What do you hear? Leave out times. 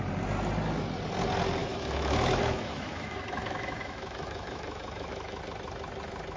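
Diesel engines of a JCB 3DX backhoe loader and farm tractors running steadily as the backhoe loads soil into a trolley.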